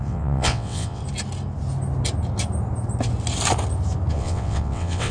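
Narrow steel spade cutting and scraping into wet clay soil: a string of sharp clinks and scrapes, the loudest about two-thirds of a second in, with a steady low hum underneath.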